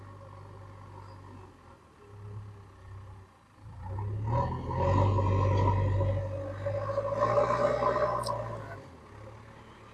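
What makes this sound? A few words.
backhoe engine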